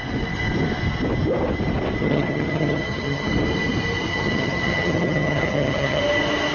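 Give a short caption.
Great Northern Class 387 Electrostar electric multiple unit pulling away along the platform. Its traction motor whine rises in pitch as it accelerates, over a steady high whistle and the rumble of wheels on rail.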